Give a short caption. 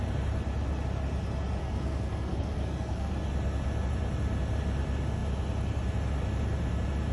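Helicopter in flight heard from inside the cabin: a loud, steady drone of rotor and engine, heaviest in the low end.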